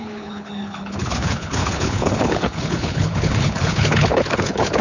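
North American Harvard's Pratt & Whitney R-1340 Wasp radial engine being started. A steady starter whine sags slightly in pitch, then about a second in the engine catches and runs loud and rough with an uneven pulsing beat.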